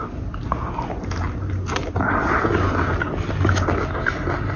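A person chewing a mouthful of burger, soft wet clicks of the mouth coming every so often.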